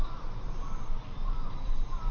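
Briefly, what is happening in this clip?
Outdoor ambience under trees: irregular footsteps and a low wind rumble on the microphone, over a steady chirring of insects.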